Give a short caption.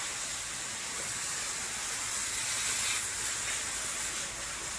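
Steady hiss of water spraying from a pump-fed hose, with a few faint swells in the spray.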